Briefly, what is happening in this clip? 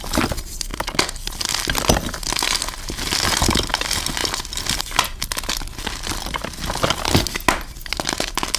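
Blocks of gym chalk crushed and crumbled by hand: an irregular, unbroken stream of crunching and crackling with occasional sharper snaps as pieces break apart.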